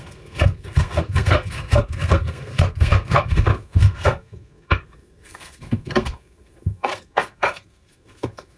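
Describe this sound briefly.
Metal spoon scraping aloe vera gel out of a leaf against a plastic cutting board.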